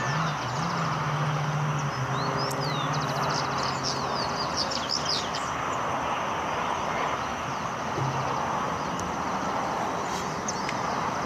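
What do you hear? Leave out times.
Small birds chirping repeatedly over a steady background hiss.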